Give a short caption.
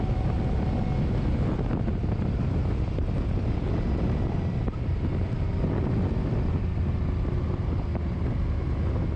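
Heavy wind buffeting on the microphone of a Suzuki M50 V-twin motorcycle riding at road speed.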